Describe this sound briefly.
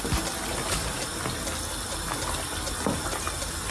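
Wooden spoon stirring thick tomato-based chicken soup in a stainless steel pot, the liquid sloshing, with a few short knocks of the spoon against the pot.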